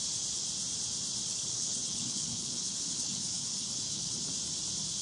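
Steady outdoor ambient noise: an even high hiss with a low rumble underneath, unchanging throughout.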